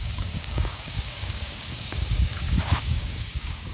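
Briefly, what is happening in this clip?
Sliced green peppers and onion sizzling in a cast iron skillet over an open wood fire, steady throughout.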